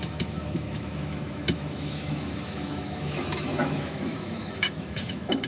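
Scattered light clicks and taps as a metal screw is handled and set against a pine board, a few at a time with gaps between. A steady low hum runs underneath.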